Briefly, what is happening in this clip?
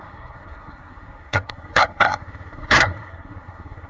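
Armstrong MT500 single-cylinder trail motorcycle engine running steadily at low speed on a rough dirt track.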